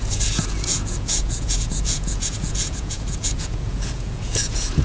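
Sharp knife slicing excess goatskin leather away along the edge of a wooden box, a quick irregular series of short scratching cuts.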